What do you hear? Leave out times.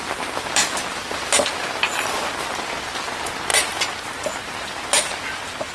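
Steel stonemason's rock hammer striking a sandstone block to knock off excess stone.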